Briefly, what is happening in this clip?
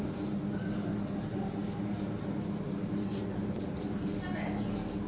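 Felt-tip marker squeaking and scratching on a whiteboard in short strokes as numbers are written, over a steady low hum.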